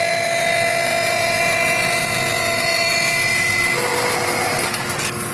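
Laguna bandsaw running steadily, its blade cutting through a glued-up mahogany box to separate the lid. The cut ends about four and a half seconds in, followed by a few light clicks.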